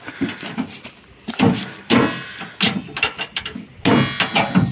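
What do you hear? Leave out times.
Chestnut logs being dragged and shifted on the sheet-metal bed of a small trailer: irregular knocks and thuds of wood on metal, some ringing, with scraping as pieces slide.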